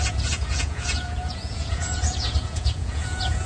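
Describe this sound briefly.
Birds chirping outdoors.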